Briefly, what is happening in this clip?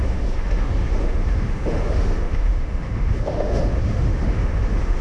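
Erupting Kīlauea lava fissure giving off a deep, continuous rumbling roar, with wind buffeting the microphone.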